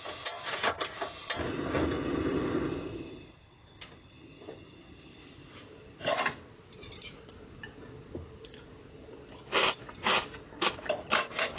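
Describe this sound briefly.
Cooking and table handling sounds: a string of separate clinks and knocks of pots, lids, utensils and dishes.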